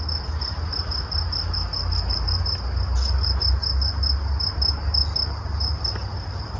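Crickets chirping, a high thin trill pulsing about five times a second, over a steady low rumble.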